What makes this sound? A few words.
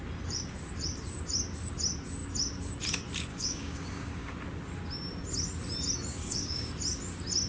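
bird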